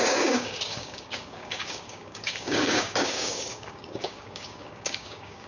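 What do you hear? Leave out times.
Warm kimchi noodles slurped in broth.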